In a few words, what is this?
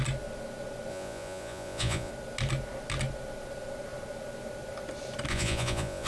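computer keyboard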